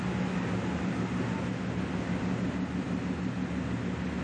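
Lake freighter Lee A. Tregurtha passing close, its engines and machinery making a steady low drone with a constant hum, over an even hiss.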